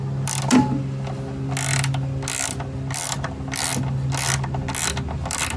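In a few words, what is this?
ratchet wrench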